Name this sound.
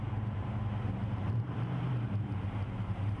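car engine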